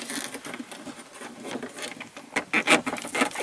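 Fingers, gripping with a scrap of fine sandpaper, rubbing and clicking against a stuck bulb and the plastic overhead map-light socket of a Ram pickup as the bulb is wiggled loose. There is a quick run of sharper clicks about two and a half seconds in.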